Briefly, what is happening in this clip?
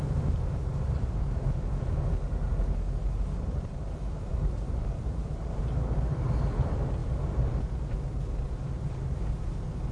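Steady low rumble of a car's engine and road noise, heard from inside the cabin while the car drives along in third gear.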